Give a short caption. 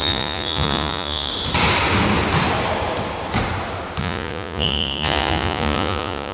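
Volleyball rally: the ball being struck and bouncing on the wooden floor, a series of sharp thuds that echo around a large gym hall.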